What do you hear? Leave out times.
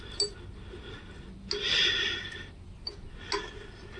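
Scattered light clicks and taps of metal on metal as a very tiny drill bit is fitted into a drill chuck by hand.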